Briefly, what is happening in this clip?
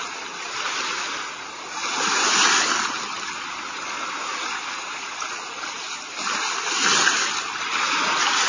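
Gentle ocean waves breaking and washing up a beach.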